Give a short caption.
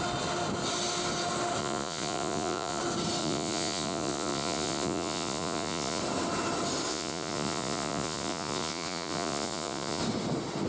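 Long diesel-hauled freight train of loaded steel-coil wagons rolling past, with steady rumbling wheel and wagon noise.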